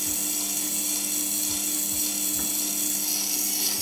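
Sherwood SWG-200 wet stone grinder running, its 160 W variable-speed motor giving a steady hum with a whine, while a chisel is ground on the wet stone with a continuous hiss that drops away near the end.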